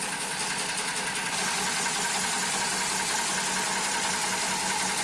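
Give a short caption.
Automatic chain welding machine running at speed.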